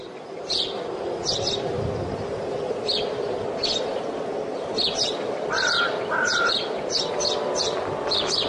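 Small birds chirping: many short, high chirps repeated irregularly, with two clear whistled notes about five and a half seconds in, over a faint steady outdoor background.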